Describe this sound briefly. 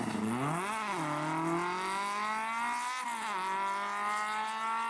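Simca 1000 rally car's four-cylinder engine at full effort: revs fall as it slows.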